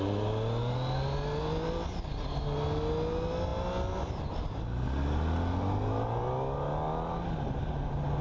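Sport motorcycle engines, a Triumph Daytona and then a Kawasaki ZX-10R, accelerating hard through the gears. The pitch climbs and drops back at each of about three upshifts, over the rush of wind.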